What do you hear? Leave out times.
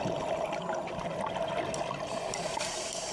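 Underwater sound on a diver's camera: the hiss and gurgle of scuba regulator exhaust bubbles, with several sharp clicks scattered through it.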